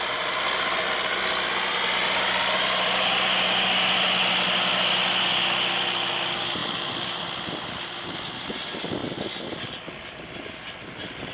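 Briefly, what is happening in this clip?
Ursus 1014 tractor's diesel engine working under load while pulling a plough through stubble.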